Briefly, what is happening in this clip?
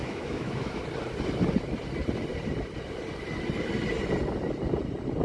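ÖBB Cityjet (Siemens Desiro ML) electric multiple unit rolling past close by along the platform: wheels running on the rails under a steady rumble, with a steady high whine.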